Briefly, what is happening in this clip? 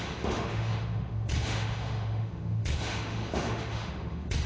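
Rifle gunfire heard from beside the target at 100 yards: a string of about ten sharp cracks with short echoing tails, some coming in close pairs, over a steady low hum.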